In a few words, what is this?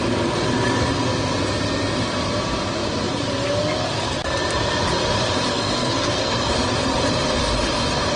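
room noise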